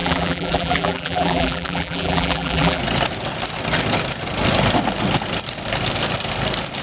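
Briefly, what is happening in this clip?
Noise on a tuna fishing boat at sea: an engine running under splashing water, with frequent knocks as fish are flung onto the deck.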